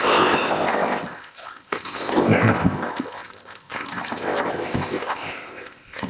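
Canoe paddle strokes in calm lake water: a rhythmic swish and gurgle of water around the blade, four strokes about two seconds apart.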